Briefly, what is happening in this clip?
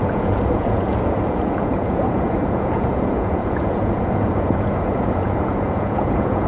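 Steady rush of a small brook's water flowing among ice and stones into a river.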